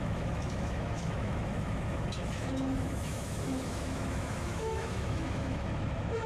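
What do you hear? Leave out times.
Heavy diesel engines of an excavator and a dump truck running steadily while the excavator loads the truck.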